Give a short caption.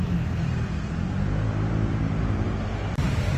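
Road traffic. Vehicle engines run and pass with shifting pitch.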